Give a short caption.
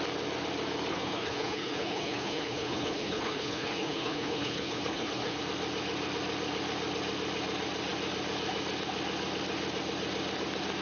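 A Boeing B-17's nine-cylinder Wright R-1820 Cyclone radial engines running with their propellers turning.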